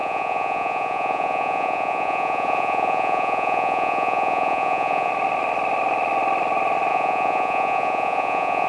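1946 Aeronca Champ's light-aircraft engine and propeller at full power on the takeoff roll and climb-out of a touch-and-go, a steady drone heard through the headset intercom, getting slightly louder about two and a half seconds in.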